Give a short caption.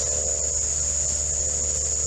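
Steady outdoor insect chorus, a continuous high-pitched trilling, over a faint steady low hum.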